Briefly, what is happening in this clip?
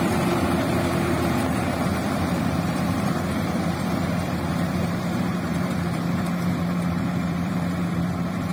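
Kartar Hurricane combine harvester running steadily at a constant pitch as it cuts urad beans. Its engine and threshing noise slowly fade as the machine drives away.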